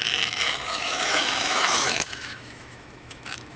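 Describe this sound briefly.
The blade of a freshly sharpened and stropped Sanrenmu 710 folding knife slicing through a sheet of printed paper in a paper cut test of the edge.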